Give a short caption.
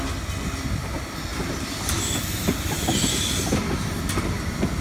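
Frisco 1630, a 2-10-0 steam locomotive, standing with steam up: a steady low rumble under hissing steam.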